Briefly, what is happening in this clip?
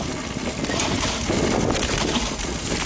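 Wind buffeting the microphone of a phone mounted on a BMX bike riding fast down a dirt trail, mixed with tyre noise on the dirt and scattered knocks and rattles from the bike over bumps.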